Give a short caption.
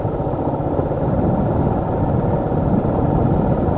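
Suzuki Gixxer SF 155's single-cylinder engine running steadily under way.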